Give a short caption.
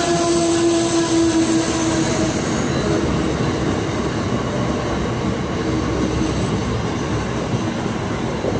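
Amtrak ACS-64 electric locomotive and its passenger train approaching and passing close by at a station.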